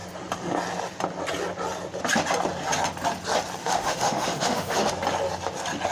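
Flat steel spatula scraping and stirring a thick, ghee-laden gram-flour and sugar mixture in a steel pan, in irregular strokes, over a low steady hum.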